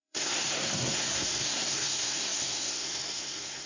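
Steam hissing loudly as water hits the hot stones of a sauna stove. It starts suddenly about a third of a second in and slowly dies down.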